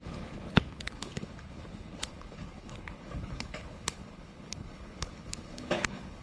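Wood campfire crackling with sharp irregular pops under a steel wok, with pork pieces sizzling in the wok. The sound cuts out briefly twice, just after the start and near the end.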